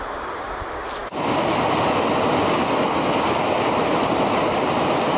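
Rushing whitewater: a glacial river pouring over a rocky drop in a loud, steady rush. It starts abruptly about a second in, after a quieter stretch of steady outdoor noise.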